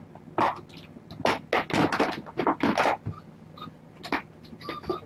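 Kittens playing on a rug: a scattering of light taps, knocks and scuffles as they pounce and bat at toys, densest in the first half and fainter towards the end.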